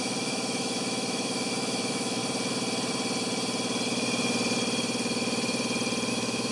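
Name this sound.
air compressor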